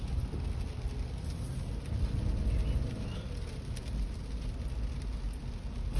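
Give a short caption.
Steady low rumble of a car's engine and tyres on a wet road, heard from inside the cabin while driving in rain.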